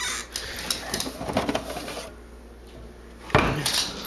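Cocker spaniel's claws clicking on a laminate floor as he comes over, irregular ticks for about two seconds, then a lull and a single sharp knock near the end.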